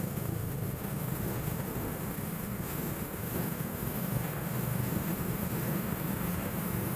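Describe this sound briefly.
Small kart engine running at moderate speed, heard from a camera mounted on the kart, with a steady rushing noise over it.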